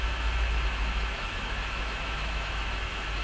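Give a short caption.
Room tone from a recording microphone: a steady hiss and low hum with a faint high-pitched whine.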